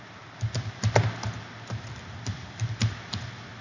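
Computer keyboard typing: a quick, irregular run of about a dozen light keystrokes as a short terminal command is typed and entered.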